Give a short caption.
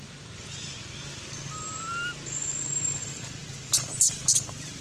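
Steady low hum of a running motor-vehicle engine.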